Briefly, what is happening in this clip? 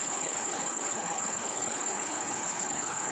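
Steady outdoor background ambience: an even hiss with a thin, high-pitched steady whine and a fainter steady hum beneath it, unchanging throughout.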